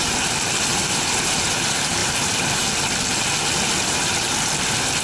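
Sugar and corn-syrup candy syrup boiling hard in a pan, a steady, even bubbling hiss. The syrup is still cooking and has not yet reached the candy stage.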